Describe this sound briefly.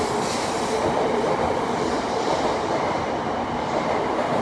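700 Series Shinkansen pulling out of the station, its cars rolling past close by with a steady rumble of wheels on rail.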